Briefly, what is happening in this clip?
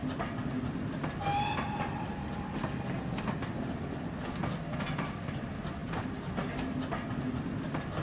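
A passenger train running past, its wheels clicking over the rail joints over a steady running noise.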